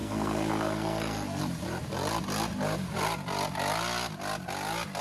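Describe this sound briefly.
ATV engine held at high revs with its wheels spinning in deep mud.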